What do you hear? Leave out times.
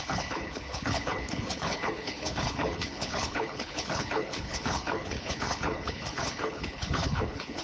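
Honetop HTL-320 vertical form-fill-seal powder packing machine running, with a continuous rapid, irregular clatter of clicks and knocks from its moving parts over a steady mechanical noise. A thin high tone comes and goes.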